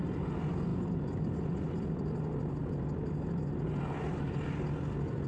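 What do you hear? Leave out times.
Steady road and engine noise of a car on the move: a continuous low drone with a faint steady hum.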